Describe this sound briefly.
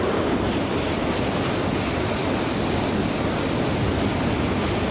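Shinkansen bullet train passing through the station at high speed without stopping.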